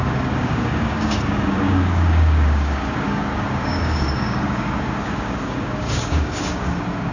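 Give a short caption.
MTR Island Line M-Train (Metro-Cammell EMU) braking into a station: its traction motors whine and the whine falls in pitch as the train slows to a stop, over a steady rumble of train and tunnel noise.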